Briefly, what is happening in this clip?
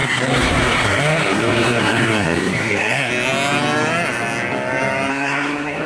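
Two vintage two-stroke trail motorcycles, a Suzuki TS and a Yamaha Enduro, revving hard and pulling away together. The engine pitch climbs, drops and climbs again with each gear change as they ride off.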